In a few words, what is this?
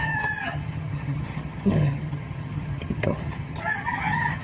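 rooster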